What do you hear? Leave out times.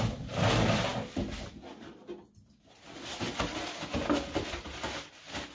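A plastic care basin and supplies being handled at a counter and sink, with rustling and clattering in two longer stretches.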